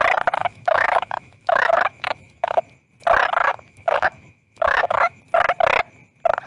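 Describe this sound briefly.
Frogs calling.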